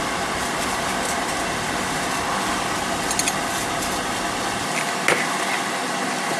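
A steady kitchen appliance hum, with one sharp clink about five seconds in as the ceramic plate, fork and metal skewer are handled on the cutting board.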